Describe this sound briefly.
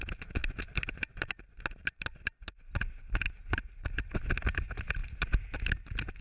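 Raw audio from an action camera strapped to a galloping dog's back. The dog's running stride jolts the camera mount in a fast, irregular train of knocks, over a steady rush of wind.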